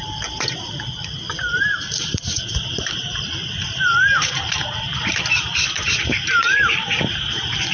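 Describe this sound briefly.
Outdoor evening chorus of insects, a steady high-pitched buzz.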